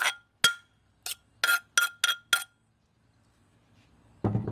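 Metal spoon rapping and scraping to knock pounded herb paste out of a mortar into an aluminium mixing bowl: about seven sharp ringing clinks in quick succession, then a duller knock near the end.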